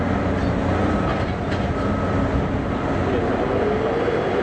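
Cat 385C hydraulic excavator's diesel engine and hydraulics working under load as it lifts a large precast concrete box: a steady heavy drone, with a tone that rises about three seconds in and then holds.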